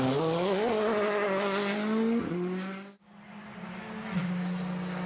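A rally car engine accelerating hard out of a corner, its revs climbing, then a gear change about two seconds in. The sound briefly drops almost away, then an engine comes back at steady revs, with one drop in pitch near the end.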